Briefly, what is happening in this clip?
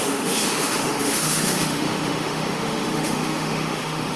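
Steady outdoor background noise.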